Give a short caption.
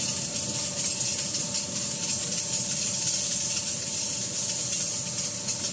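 CNC metal spinning machine forming a sheet-metal fan impeller shroud: the roller rubs against the spinning blank on the mandrel over a steady machine hum.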